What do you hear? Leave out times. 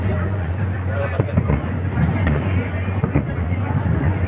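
Fireworks display bursting in irregular bangs over a murmur of people's voices, with a steady low rumble of wind on the microphone.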